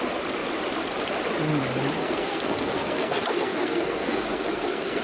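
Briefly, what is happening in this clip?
Small, shallow mountain creek running steadily over rocks close by, a continuous babbling rush of water.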